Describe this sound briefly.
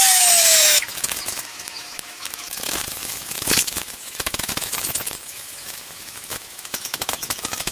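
An angle grinder runs.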